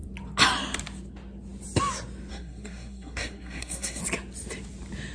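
Scattered small clicks and rustles of things being handled close to the microphone, with one short hissing burst about half a second in and a sharper click about one and a half seconds in.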